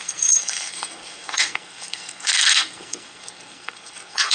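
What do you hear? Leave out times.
Small handling noises on a tabletop: scattered light ticks.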